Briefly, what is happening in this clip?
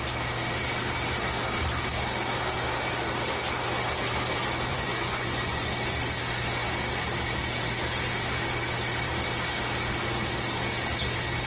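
Shower water running with a steady hiss in a small tiled shower stall.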